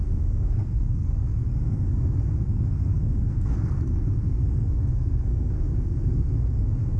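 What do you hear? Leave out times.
Loud, steady low rumble inside the cabin of a Boeing 777-300ER during the landing rollout, as the wheels run along the runway with the spoilers raised.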